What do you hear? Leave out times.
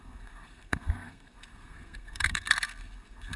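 Skis sliding and scraping over snow, with irregular knocks and bumps and some wind on a body-worn camera's microphone.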